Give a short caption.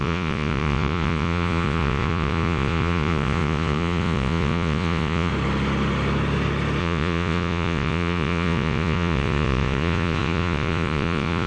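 Tipper truck's diesel engine labouring under load as the truck pulls its rear wheels out of soft mud.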